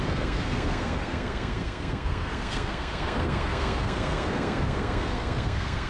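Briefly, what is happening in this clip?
Waves breaking on a rocky shore, with wind buffeting the microphone in a steady, heavy rumble.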